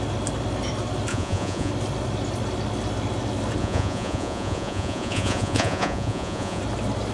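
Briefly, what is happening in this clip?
A steady low machine hum with a hiss over it, and scattered light clicks and taps from a knife working a puffer fish on a plastic cutting board.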